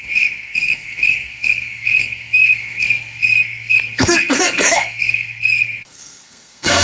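Crickets chirping, a high chirp repeating evenly two or three times a second, which cuts off suddenly about six seconds in. A brief warbling sound cuts in about four seconds in, and a short hiss comes near the end.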